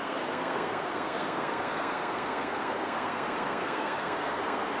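Steady, even rushing hiss of background noise, with no distinct events.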